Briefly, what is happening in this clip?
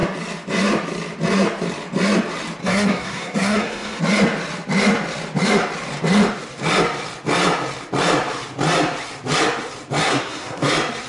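A few wooden knocks as a pine board is handled and set on the saw bench.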